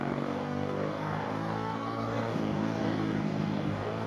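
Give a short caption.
Motorcycle engine running as the bike rides off.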